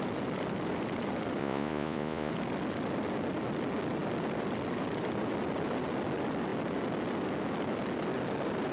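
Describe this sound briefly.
Boeing Stearman biplane's radial engine and propeller running steadily in flight, heard from the open cockpit.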